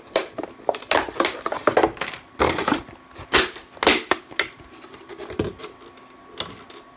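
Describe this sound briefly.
Thin clear plastic bottle crinkling and cracking as it is cut with a craft knife and squeezed by hand: irregular sharp crackles with some scraping between them.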